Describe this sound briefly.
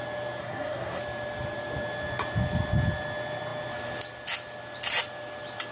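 Hand hammer knocking on a steel workpiece.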